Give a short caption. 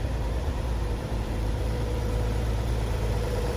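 1949 Chevrolet 3100 pickup's 216 inline-six engine running.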